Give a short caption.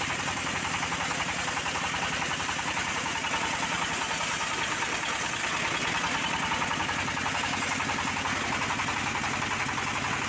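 Homemade band sawmill running steadily, a low machine hum under the hiss of the band blade sawing lengthwise through a teak log.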